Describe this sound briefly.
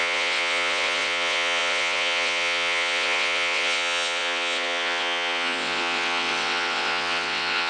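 Makita LC1230 cold cut metal chop saw running with a steady high whine as its blade cuts through an aluminum bar.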